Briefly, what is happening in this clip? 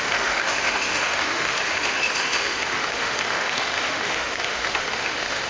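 Audience applauding.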